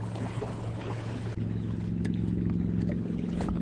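A motorboat's engine running steadily out on the lake, a low even hum that grows louder about one and a half seconds in. A couple of light clicks come near the end.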